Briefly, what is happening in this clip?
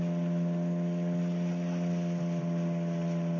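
Boat motor running at a steady, constant throttle, one unchanging hum, with a hiss of wind and water rush over it.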